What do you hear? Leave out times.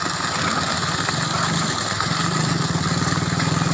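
Steady rush of water pouring out of a submersible borewell pump's outlet pipe and splashing onto the ground, over a constant low motor-like hum.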